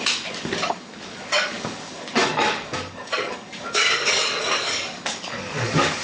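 A Clumber spaniel moving about on a hardwood floor: irregular sharp clicks and clinks, with a denser, noisier stretch about three and a half seconds in.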